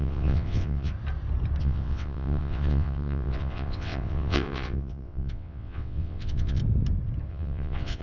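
Ratchet chain binder being cranked to tighten a tie-down chain: bursts of rapid ratchet clicks and chain rattle, coming thickest in the second half, over a steady low rumble.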